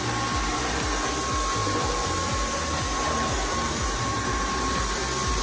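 Dyson Cyclone V10 cordless stick vacuum running steadily as its floor head is pushed over wooden floorboards: a loud rush of air with a thin, high whine, and a lower whine joining about half a second in.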